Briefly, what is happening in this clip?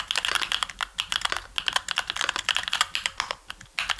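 Fast, continuous typing on a Special Dolphin mechanical keyboard fitted with stock, unlubricated Tecsee Bubble 65g linear switches on an aluminium plate.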